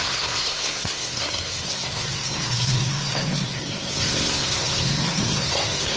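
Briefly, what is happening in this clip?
Sliced onions and slit green chillies frying in hot oil in an aluminium pot: a steady sizzle that swells and eases, with a few sharp crackles.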